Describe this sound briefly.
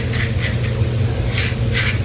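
Feather AS-D2 stainless safety razor with a Feather blade scraping through lathered stubble, cutting against the grain in quick short strokes: a run of faint crisp rasps. A steady low hum sits under them.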